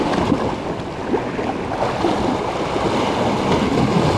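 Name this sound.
sea waves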